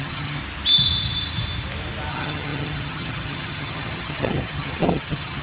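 Basketball-court hall ambience during a pickup game: a steady low background with distant players' voices, a thin high squeak lasting about a second, and two short thuds on the wooden floor near the end.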